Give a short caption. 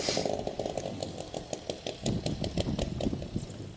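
Spinning reel's drag buzzing as a hooked fish pulls line, its pitch wavering.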